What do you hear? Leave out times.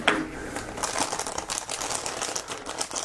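Clear plastic bag crinkling and rustling in the hands, in quick irregular crackles, as a small device is worked out of it.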